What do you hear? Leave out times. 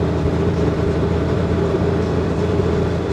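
Honda Gold Wing's flat-six engine running steadily under way, with wind and road noise.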